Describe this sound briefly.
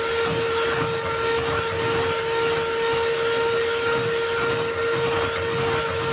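Electric hand mixer running steadily, its beaters whipping a cream-and-whipping-cream mixture in a glass bowl until it thickens.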